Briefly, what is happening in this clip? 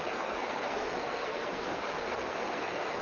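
Clear mountain stream running steadily over its bed, a continuous rush of water.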